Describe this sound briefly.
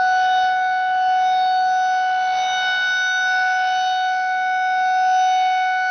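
Federal Signal 2001-SRNB rotating electromechanical warning siren sounding its steady alert tone.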